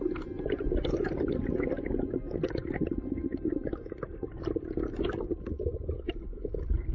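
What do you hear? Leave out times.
Water sloshing and gurgling around the camera in a steady muffled rush, with many scattered sharp clicks and knocks.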